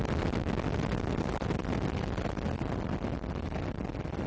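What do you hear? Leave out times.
BMW F800GS parallel-twin engine through a Metal Mule aftermarket exhaust, revved repeatedly in short blips. Later it runs steadily.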